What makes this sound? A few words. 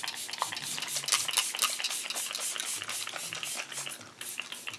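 spray bottle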